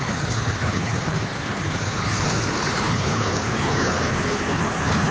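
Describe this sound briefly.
Steady street traffic noise.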